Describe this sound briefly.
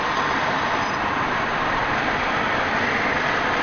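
Road and tyre noise inside a moving car's cabin.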